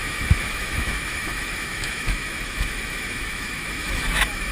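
Steady rush of whitewater from a mountain creek running at 175 cfs in the gorge below, with a few faint knocks.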